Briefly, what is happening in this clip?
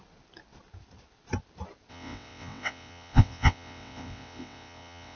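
Sharp clicks from working a computer at a desk, most of them in quick pairs like a button pressed and released.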